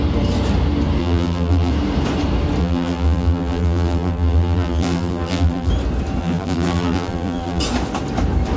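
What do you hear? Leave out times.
Ship-to-shore container crane at work, heard from the operator's cab: a steady low rumble of the hoist and trolley drives with frequent clicks and clanks as the spreader rises out of a ship's hold and travels out over the dock.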